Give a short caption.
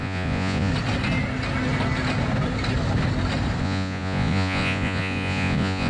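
Threshing machine and Welger baler running together.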